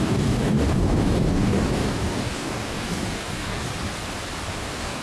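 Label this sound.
thunder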